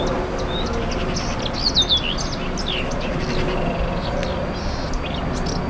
Poznan, balcony - sightseeing plane
engine rumble of a sightseeing plane making a circle over Sobieskiego housing district.
Poznan, Poland, 14 June 2015